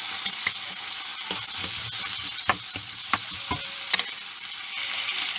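Onions, garlic and chopped tomato sizzling in a nonstick frying pan, with a steady frying hiss, while a spoon stirs them and knocks and scrapes against the pan several times.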